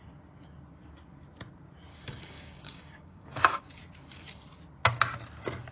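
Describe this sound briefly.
Handling of a manual die-cutting machine's plastic cutting plates and metal dies with cardstock: a soft shuffling with several sharp clicks and knocks.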